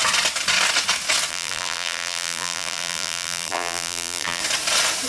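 Lightly steamed green beans sizzling in a very hot, oil-free skillet as they are stir-fried, with repeated scraping strokes of the stirring through a steady hiss.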